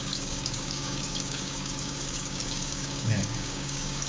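Steady noise of water moving in a sink basin as a printer ink damper is flushed with a plastic syringe in a bucket of water, over a low steady hum. A short voice sound comes about three seconds in.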